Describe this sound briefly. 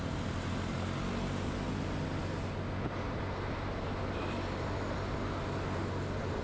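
Yamaha Mio scooter's single-cylinder four-stroke engine running steadily under way.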